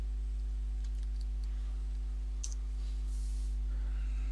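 A few faint computer keyboard keystrokes over a steady low hum.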